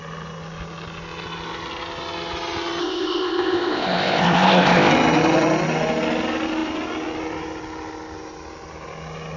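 Electric motor and 10x6 propeller of a Depron foam RC Nieuport 11 biplane flying past low overhead: a motor buzz that swells to its loudest about four and a half seconds in, then fades away.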